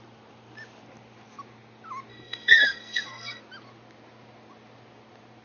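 Puppy giving short, high-pitched yips and whimpers while play-fighting, in a quick cluster about two and a half seconds in, the loudest of them near the middle.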